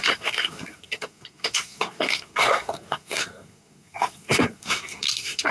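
Scattered light clicks, taps and rustles of small objects being handled and set about, irregular and spaced out.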